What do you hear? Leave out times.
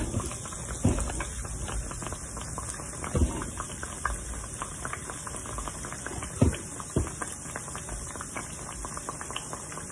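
Fry bread dough frying in hot oil: a faint, steady sizzle full of tiny crackles, with a few louder pops or knocks scattered through it.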